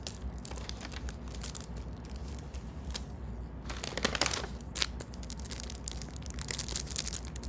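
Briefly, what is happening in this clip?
Gift wrapping being torn and crinkled as a present is unwrapped: faint, scattered short bursts of rustling and tearing.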